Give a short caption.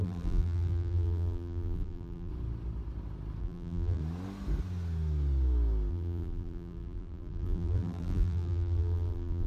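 2018 Volkswagen Golf R's turbocharged 2.0-litre four-cylinder revved repeatedly at a standstill through its quad-tip exhaust in Comfort mode.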